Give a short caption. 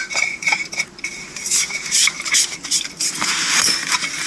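Light metal clinks, rattles and scrapes of a camping cook pot and gas stove kit being handled and unpacked: a string of small irregular clicks.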